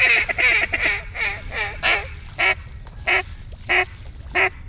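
Duck quacking: a quick run of about eight quacks, then single quacks spaced about two-thirds of a second apart.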